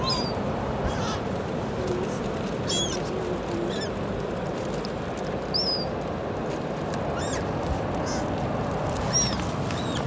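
Waterbirds calling over a lake: short, high cries every second or two, over a steady background rush.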